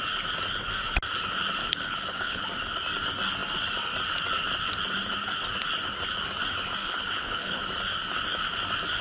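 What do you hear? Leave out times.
A dense chorus of frogs calling after rain, a steady unbroken sound.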